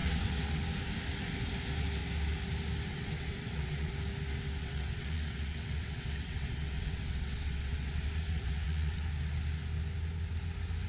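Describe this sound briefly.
Claas Jaguar 870 forage harvester running under load while chopping corn silage, heard close to the machine: a loud, steady engine and machinery sound with several held tones.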